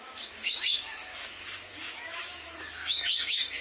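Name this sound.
parrot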